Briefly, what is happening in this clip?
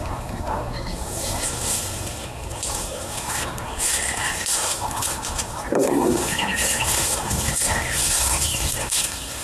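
Dry, brittle stick weeds being pulled and broken off by hand, with irregular crackling, rustling and sharp snaps of stems.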